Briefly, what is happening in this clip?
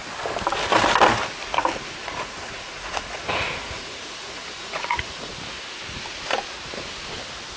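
Bamboo being cut and handled.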